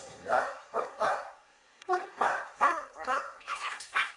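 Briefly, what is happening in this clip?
Irish wolfhound barking repeatedly.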